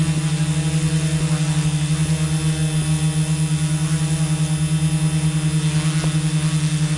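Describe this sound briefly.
Turnigy Multistar 4822-690Kv brushless motors and propellers of a Tarot Iron Man 650 multirotor in flight, heard from on board: a loud, steady buzzing hum.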